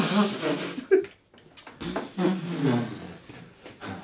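A man blowing his nose hard into a tissue: a loud, honking blast at the start and a shorter one about a second later, followed by voices.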